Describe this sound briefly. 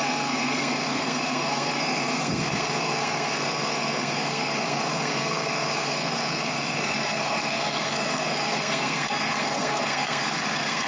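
Drill press motor running steadily while the bit drills into a metal part held in a drill press vise.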